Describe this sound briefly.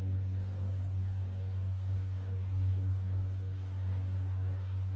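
Boat's outboard motor running steadily underway, a constant low drone.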